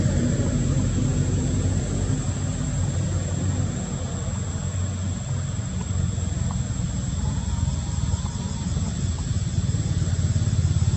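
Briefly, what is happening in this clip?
A motor vehicle's engine running.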